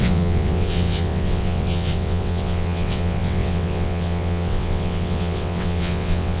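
A handful of short rustling swishes, several about a second apart early on and more near the end, over a steady low hum.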